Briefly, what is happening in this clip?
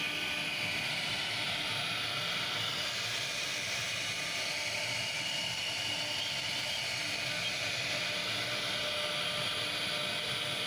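CNC router spindle running at a steady whine while its bit carves a relief into solid wood.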